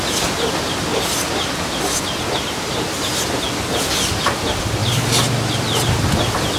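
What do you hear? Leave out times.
Large knife blade repeatedly chopping into a peeled green papaya and shaving off the strips to shred it, a run of quick, irregular taps.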